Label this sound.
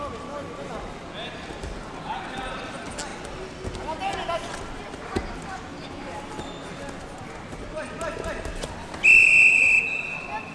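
whistle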